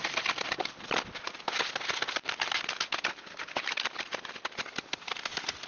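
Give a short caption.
Shovel digging into frozen sawdust and snow: a quick run of crunching, scraping strikes.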